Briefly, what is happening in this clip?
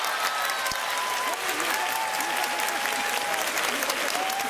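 A large crowd of spectators applauding and cheering after a sumo bout, with voices calling out over the clapping.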